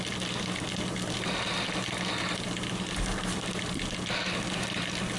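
Underwater crackling picked up by a submerged GoPro: many faint, quick clicks over a low steady hum, with a few slightly louder ticks near the end.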